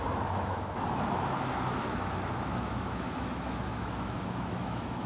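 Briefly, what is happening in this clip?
Road traffic.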